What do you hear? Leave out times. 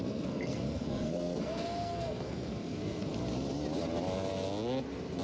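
Several motoball motorcycles idling and having their throttles blipped, the overlapping engine notes repeatedly rising and falling in pitch.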